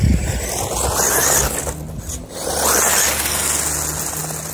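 Electric RC desert buggy driving in short bursts through grass, three rushing swells of motor and tyres scraping through the grass, with its small tyres struggling on it.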